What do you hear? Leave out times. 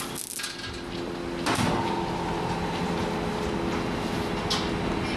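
DB electric locomotive humming as it eases up to the coaches.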